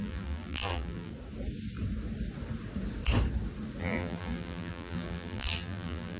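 Three sharp finger snaps, about two and a half seconds apart.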